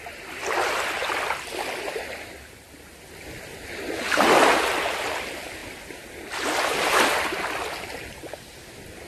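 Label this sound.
waves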